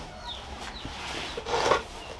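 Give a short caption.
A person shuffling across a dirt floor and settling onto a low wooden box, with a few knocks of wood.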